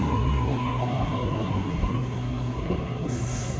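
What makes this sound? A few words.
train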